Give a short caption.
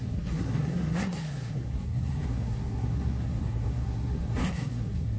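Car engine running through open exhaust cutouts, idling loud and low and revved briefly several times.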